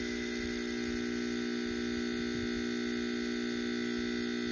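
Steady electrical hum from a three-phase inverter compressor's motor fed fixed AC socket power through a start relay and thermal protector. The motor is stalled and does not turn, because its windings end up connected in series, and it is heating up toward burning out.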